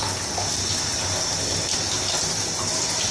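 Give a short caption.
Shower spray running onto shoes and a wet floor.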